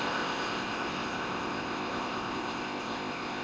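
No. 2 tool and cutter grinder running steadily, its motor and spinning grinding wheel giving an even whine with several steady tones over a hiss.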